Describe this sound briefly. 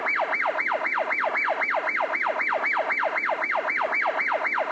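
Siren in a fast yelp.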